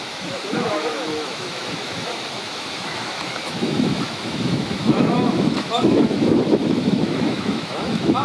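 Wind noise on the microphone, with indistinct voices talking at intervals, louder in the second half.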